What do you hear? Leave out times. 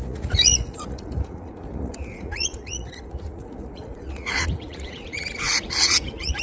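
Wild birds at a seed feeder calling: many short, high chirps and squawks scattered throughout.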